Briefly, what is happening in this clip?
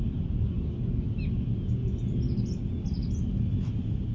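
A bird calling over a steady low background rumble.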